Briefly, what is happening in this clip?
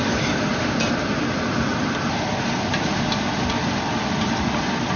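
A thickening glaze boiling in a stainless saucepan, stirred with a metal spoon that clicks and scrapes against the pan.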